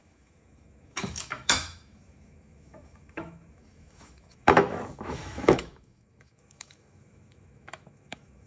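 Clunks and scraping of the metal chase being worked in the bed of a Chandler & Price platen press, in two bursts about a second in and again about four and a half seconds in, followed by a few light clicks.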